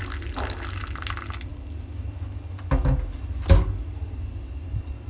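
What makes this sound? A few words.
pouring water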